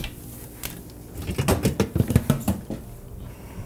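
Kitchen knife dicing cucumber on a cutting board: a run of quick, light taps in the middle, with a few scattered clicks before and after.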